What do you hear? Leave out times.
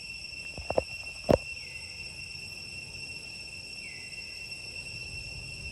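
Steady, high-pitched insect drone that runs on unbroken.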